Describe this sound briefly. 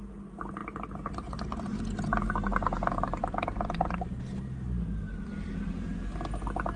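Bubbling and gurgling as air is blown through a paper straw into a cup of runny paint bubble mix, building a head of bubbles.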